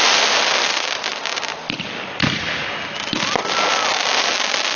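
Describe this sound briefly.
Fireworks going off in a dense, continuous barrage: many sharp bangs over steady crackling and hissing, with a few short whistles that glide up and back down.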